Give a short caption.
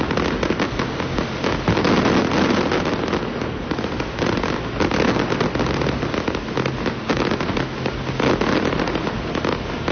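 Large fireworks display: dense, continuous crackling and popping of many shells bursting at once.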